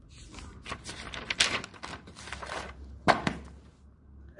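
Paper rustling as a spiral notebook's page is turned over and smoothed flat, with a sharp tap about three seconds in.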